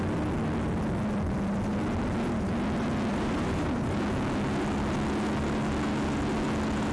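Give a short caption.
Racing catamaran's engines running hard at around 90 to 100 mph, heard from on board as a loud, steady drone over rushing wind and water noise.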